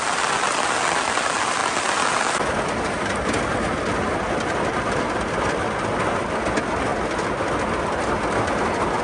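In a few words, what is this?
rain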